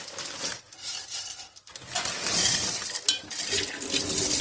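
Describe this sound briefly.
Wet, half-boiled penne poured from a plastic bag into earthenware tagine pots and pressed down by hand: the pasta slides and squelches and the bag rustles, in several bursts with short pauses.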